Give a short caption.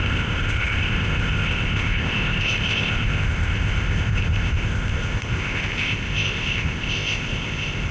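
Riding noise of an e-bike with a Bafang BBS-02 mid-drive motor at speed: wind rumbling on the helmet or chest camera's microphone under a steady high whine.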